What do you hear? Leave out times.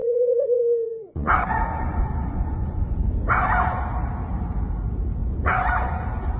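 A dove cooing: first a run of short wavering coos.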